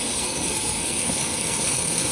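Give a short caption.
Seasoned braising liquid simmering in an aluminium wok: a steady bubbling hiss.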